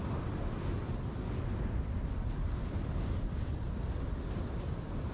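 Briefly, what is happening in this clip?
Surf breaking and washing over a rock breakwall, a steady rushing noise, with wind rumbling on the microphone.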